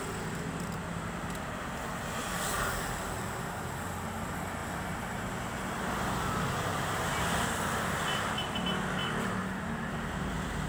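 Road traffic noise: a steady hum of passing vehicles, swelling a little about two and a half seconds in and again from about five and a half to eight and a half seconds in.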